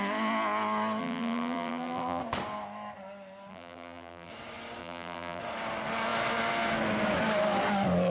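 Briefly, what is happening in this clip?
Rally cars passing one after another at speed, each engine note climbing and falling with throttle and gear changes; among them a Subaru Impreza and a Renault Clio.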